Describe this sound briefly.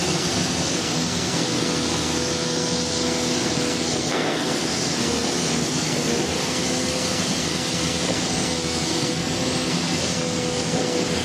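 Volvo EC460CHR demolition excavator running steadily under load, its diesel engine and hydraulics making a constant hum. Over it come the crunching and cracking of wooden roof timbers and concrete being torn apart by the grapple, with a couple of sharper knocks.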